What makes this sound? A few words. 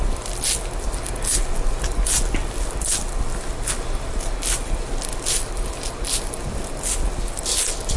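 cloth wiping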